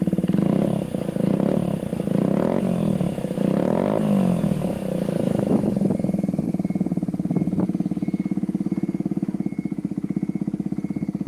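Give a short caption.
Honda Ape 50's small air-cooled single-cylinder four-stroke engine idling steadily.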